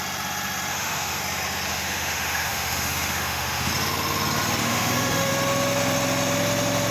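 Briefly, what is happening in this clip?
The small petrol engine of a hydraulic powerpack starts and runs steadily.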